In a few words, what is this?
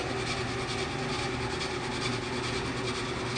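lathe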